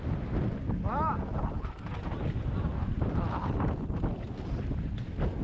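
Mountain bike riding down a dirt forest singletrack: wind buffets the microphone over a steady rumble of tyres on the trail, with frequent knocks and rattles from bumps. About a second in, a brief pitched sound rises and falls.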